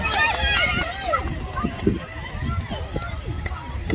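Several voices calling and shouting out on a rugby league field, overlapping and loudest in the first second or so, with a few sharp clicks and a steady low rumble underneath.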